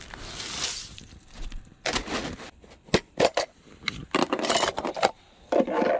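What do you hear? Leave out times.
A small gas camping stove and its metal and plastic parts being handled and assembled: clinks, clicks and scrapes.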